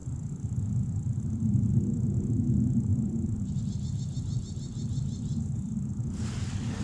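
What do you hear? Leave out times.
Wind buffeting an action camera's microphone.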